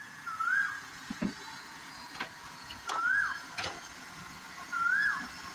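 A bird repeating a short whistled call, rising then dropping, about every two seconds over the steady hum of a car engine running, with a few sharp clicks in between.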